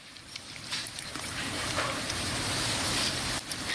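Audience applauding, swelling over the first second or two into a steady, dense rush.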